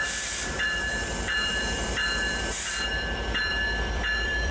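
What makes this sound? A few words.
locomotive bell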